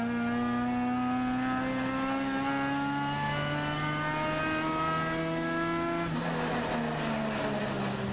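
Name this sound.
race car engine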